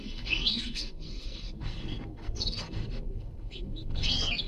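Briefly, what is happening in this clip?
Small songbirds chirping and calling: a scatter of short high chirps and whistled notes.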